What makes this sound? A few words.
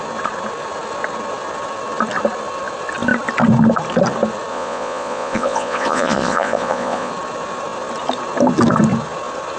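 water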